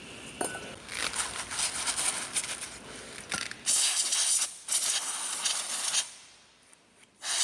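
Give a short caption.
Aerosol carburettor and choke cleaner hissing in short sprays onto a carbon-fouled EGR valve, with paper towel rubbing and scrubbing the valve body in between.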